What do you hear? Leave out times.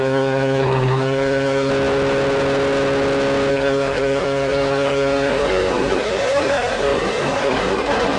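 Electric motor and propeller of a HobbyKing SkyEye FPV model plane in flight, a loud steady whine with a lower hum beneath it. The pitch dips and rises a few times as the throttle changes, over a rushing noise.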